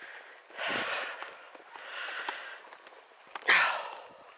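A tired person's heavy breathing while walking: three or four hissy breaths about a second apart, the loudest a voiced, sighing exhale near the end.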